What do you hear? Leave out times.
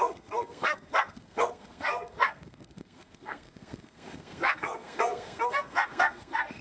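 Dogs barking over and over in runs of quick barks, with short pauses between runs.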